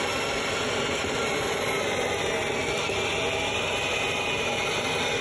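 A drill driving a worm-gear hand winch, running steadily with a faint whine as it reels in the rope.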